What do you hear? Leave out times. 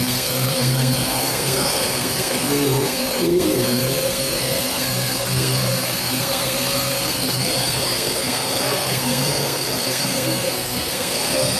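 Parrot AR.Drone 2.0 quadcopter's four electric motors and propellers whirring steadily as it hovers and shifts position, with a high whine that wavers slightly in pitch.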